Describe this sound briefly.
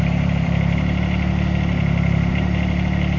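GroundHog KH20D mini excavator's engine running steadily while the boom and bucket are worked, its note dipping briefly now and then.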